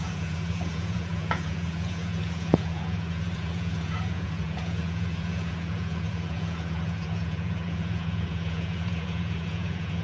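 A steady low hum, with a wooden spatula knocking against a nonstick frying pan twice, about one and a half and two and a half seconds in, as chicken fry is stirred; the second knock is sharp and the loudest sound.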